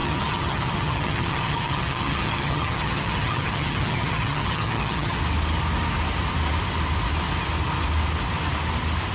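Steady rain falling, with a few faint ticks of single drops.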